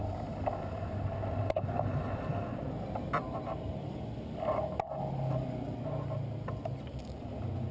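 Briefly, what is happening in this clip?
Steady road and wind noise of a bicycle ride on an asphalt street, picked up by a bike-mounted camera, with a few sharp knocks from bumps in the road and low rumbles of passing traffic.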